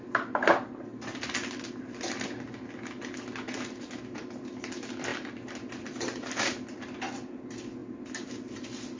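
Tissue and wrapping paper rustling and crinkling in short, scattered crackles as a small gift is unwrapped by hand, over a steady low hum.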